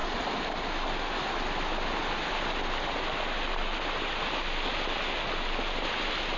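Rain-swollen floodwater rushing steadily.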